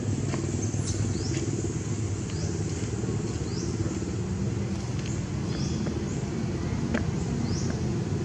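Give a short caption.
Outdoor ambience: a steady low rumble.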